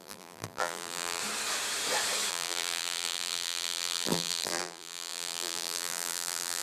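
Compressed air hissing steadily and growing louder over a few seconds, with a few small clicks at the start and two sharp clicks about a third of a second apart near the middle, after which the hiss drops briefly and builds again.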